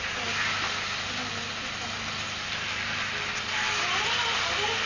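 Chicken breasts sizzling in hot oil in a frying pan, a steady hiss that grows louder about three and a half seconds in and cuts off at the end.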